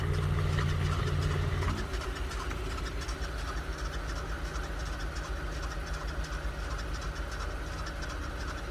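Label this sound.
car engine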